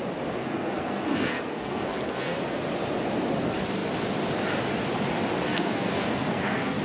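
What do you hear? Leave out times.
Ocean surf washing in over the sand at the water's edge, a steady rush of breaking waves, with wind on the microphone.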